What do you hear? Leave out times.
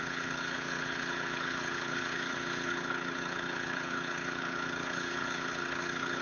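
High-pressure washer running steadily, its water jet hissing against the stone base and step of a Soignies blue-stone monument.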